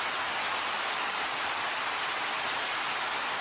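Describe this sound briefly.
Heavy rain falling steadily, an even hiss with no let-up, picked up by a Ring security camera's microphone.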